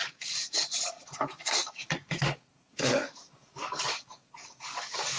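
Cardboard box and plastic card case handled: irregular rustling with a few sharp clicks and knocks as the encased card is taken out of its box and set down. The sharpest click comes about two seconds in.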